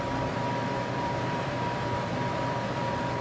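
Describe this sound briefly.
Steady hum and hiss of machinery.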